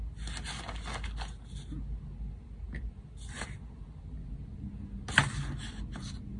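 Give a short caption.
Hands handling a paper cup and small candle-topping pieces: three short bursts of rustling and crunching.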